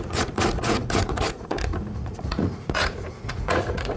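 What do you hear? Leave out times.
Plastic leaf-blower tube and housing being handled and fitted together.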